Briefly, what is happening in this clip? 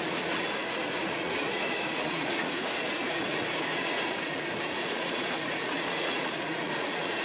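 Empty coal cars of a freight train rolling steadily past at close range: the continuous rumble and clatter of steel wheels on the rails.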